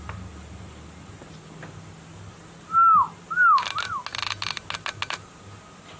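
Three short whistled bird chirps, each dipping in pitch, from a bird video playing on a laptop, about two and a half seconds in. They are followed by a quick run of sharp clicks.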